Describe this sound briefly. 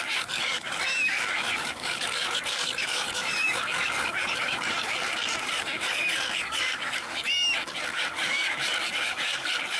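A large flock of gulls calling continuously, many overlapping cries, with short calls that rise and fall in pitch standing out above the rest.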